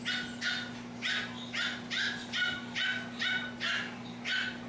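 Boston terrier puppy yapping over and over, short high-pitched yips at about two a second.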